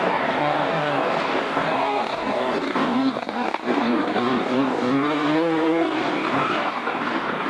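Ford Escort RS Cosworth Group A rally car's turbocharged four-cylinder engine driven hard, its note rising and falling with gear changes and lifts off the throttle; a climb in pitch about halfway through breaks off near six seconds.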